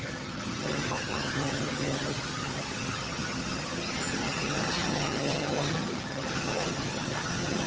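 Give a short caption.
City bus driving along an urban street, heard from the driver's seat: steady engine and road rumble, with a few sharp knocks and rattles from the body.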